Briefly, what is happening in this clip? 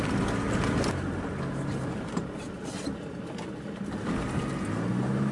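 Land Rover Defender engine running at low speed on a rough dirt track, its pitch shifting as it works, with occasional sharp knocks as the vehicle goes over bumps.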